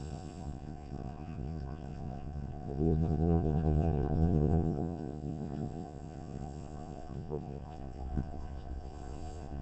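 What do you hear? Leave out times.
Scuba regulator breathing heard underwater over a steady low rumble.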